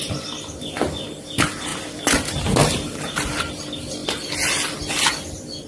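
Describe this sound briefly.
Several light knocks and clicks of objects being handled.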